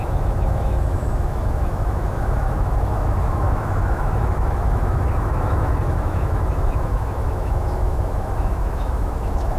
Sounds of lake Žirgų g., Utena, Lithuania - Sounds of lake
Sounds of lake
11 October 2018